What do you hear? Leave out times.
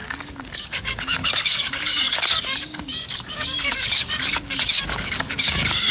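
A flock of zebra finches calling while they feed.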